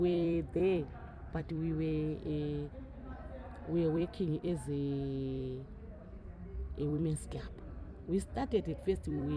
outside Thandanani's rehearsal room, Matshobana, Bulawayo, Zimbabwe - We are here...
An interview with Ellen Mlangeni, the leader of Thandanani followed under a tree outside their rehearsal room (voices from the other women inside the room are in the background). Ellen tells the story how the group formed and recounts the history of their recordings and successes (you’ll hear the drone of the nearby road into town; and, unfortunately, the midday breeze in my mic in the second track of the interview…)
You can find the entire list of recordings from that day archived here:
30 October 2013, 12:10